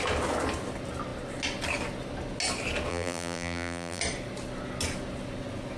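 Metal ladle stirring chickpea curry in a metal pan, clinking sharply against the pan about five times.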